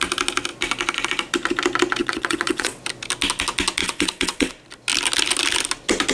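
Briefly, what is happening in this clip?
Continuous fast typing on a BlitzWolf BW-KB1 mechanical keyboard with Gateron Brown switches.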